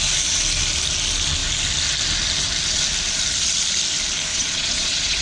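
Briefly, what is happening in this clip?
Chicken breast fillets searing in very hot butter and oil in a frying pan.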